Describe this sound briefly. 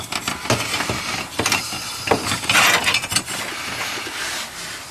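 Hands working among the wiring, relays and spade connectors under a car's dashboard: scattered clicks, light rattles and rustling.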